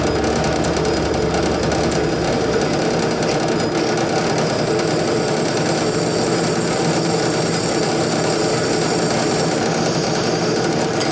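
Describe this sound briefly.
Drill press running as a small cutter mills a slot into thin brass sheet: a steady motor hum under a continuous metal-cutting noise.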